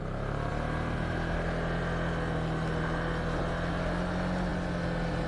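ATV engine running steadily, its pitch rising slightly in the first second and then holding even.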